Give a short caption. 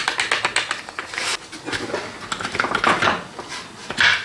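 Parts of an old corded electric drill being handled during disassembly: irregular clicks, knocks and light clatter of the plastic housing and the metal gear and chuck assembly.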